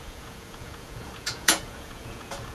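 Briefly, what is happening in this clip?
Scattered sharp metal clicks and clinks at irregular intervals as a wrench works the fittings on an air compressor's pressure regulator to unscrew it, over a low background rumble.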